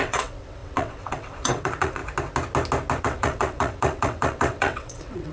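Metal spoon stirring thick liquid soap in a glass measuring jug, clicking against the glass: a couple of single clicks, then a fast even run of about five clicks a second from about one and a half seconds in until near the end.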